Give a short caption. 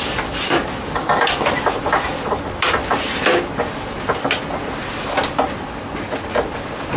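Irregular small clicks and taps of metal and plastic parts as a lamp socket and its cable are fitted onto a metal lamp frame by hand.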